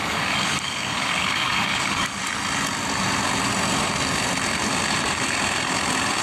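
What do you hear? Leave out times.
Street traffic on a wet, slushy road: trucks, a city bus and cars driving past with engine noise and tyre hiss.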